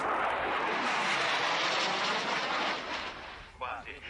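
Lockheed Martin F-117 Nighthawk's two non-afterburning General Electric F404 turbofans during a flypast: a loud jet rush that builds at once, holds, and fades about three seconds in.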